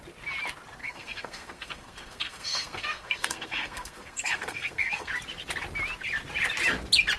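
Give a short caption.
Birds chirping and calling, many short calls overlapping throughout.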